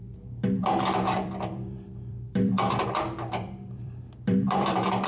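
Wrench tightening the nut on a steel support foot of a Hammer A3-41 jointer-planer: three bursts of metallic clicking and clinking about two seconds apart, one per stroke, each with a brief ringing tone from the metal.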